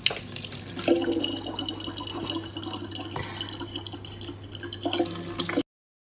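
A thin stream of water running from a tap into a plastic water bottle, splashing steadily. It cuts off suddenly near the end.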